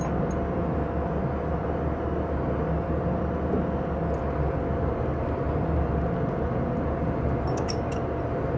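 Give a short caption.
T-handle chuck key clicking against a metal three-jaw lathe chuck as the jaws are tightened and the chuck is turned by hand: a few scattered metallic clicks over a steady background hum.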